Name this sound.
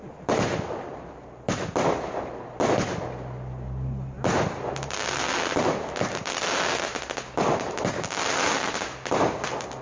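firework barrage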